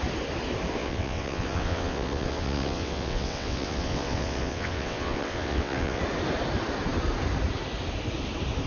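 Ocean surf breaking and washing ashore, a steady rush, with wind rumbling on the microphone.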